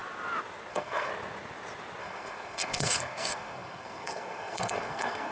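Screwdriver tip clicking and scraping against an Audi A3's ignition switch where it mounts to the lock housing, while working it loose for replacement. A few sharp clicks, the loudest a quick cluster about two and a half seconds in.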